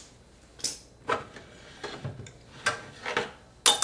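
Light, irregular clicks and knocks, about seven in all, as a washing machine's transmission is worked loose and slid out of its mounting.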